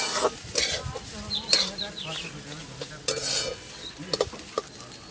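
Metal spatula scraping and stirring Gobindobhog rice as it fries in ghee in a metal karahi, with a light sizzle. The scrapes come irregularly and thin out toward the end.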